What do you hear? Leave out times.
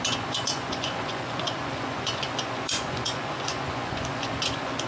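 Light, irregular metallic clicks and clinks of nylock nuts being spun by hand onto bolts through an aluminium frame.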